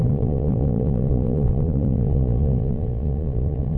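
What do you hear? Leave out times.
Porsche 996 911 Turbo's twin-turbo flat-six heard from inside the cabin, running at steady revs under a constant rumble.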